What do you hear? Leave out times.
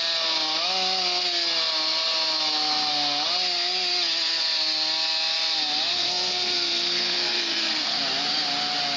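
Chainsaw cutting into a large tree, its engine pitch dipping and rising again and again as the chain comes under load in the wood and frees.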